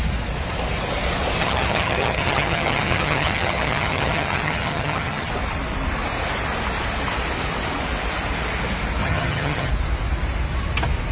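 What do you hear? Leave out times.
Steady rushing noise with a low rumble, heard from inside a car moving through heavy rain on a flooded road: road, engine and rain noise together.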